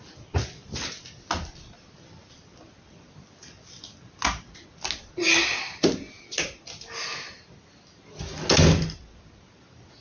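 Scattered knocks and thumps in a small room: a few short ones near the start, a cluster in the middle, and the loudest thump about eight and a half seconds in.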